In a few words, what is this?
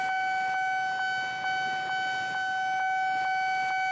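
level crossing alarm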